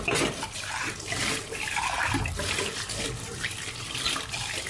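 Kitchen tap running into a steel sink, the stream splashing over a cup and dishes as they are rinsed by hand, with a sharp knock of crockery near the start.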